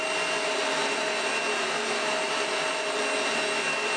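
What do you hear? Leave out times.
Rothenberger Supertronic electric pipe threading machine running under load as its die head cuts a thread on a steel pipe, a steady motor whine.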